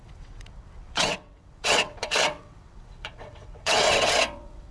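Cordless impact driver with a socket on an extension bar, run in several short goes, the longest near the end, undoing the 10 mm bolts that hold a lawnmower engine's top cover.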